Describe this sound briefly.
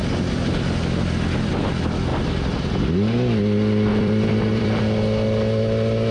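Yamaha YZF-R6 sport bike's inline-four engine running at road speed under heavy wind rush on the microphone.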